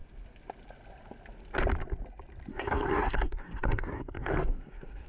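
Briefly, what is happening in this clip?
Underwater sound through a camera mounted on a speargun.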